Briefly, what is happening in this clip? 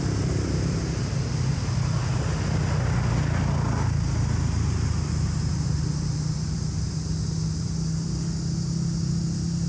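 Steady low motor hum running throughout, under a constant high hiss.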